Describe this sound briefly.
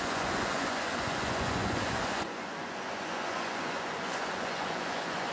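Ocean surf breaking and washing ashore, a steady rush of white water.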